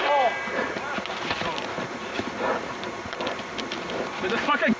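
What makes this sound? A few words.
shouting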